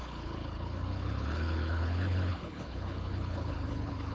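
Motorcycle engine running as it is ridden. It pulls harder and grows louder, then eases off sharply about two and a half seconds in and carries on more evenly.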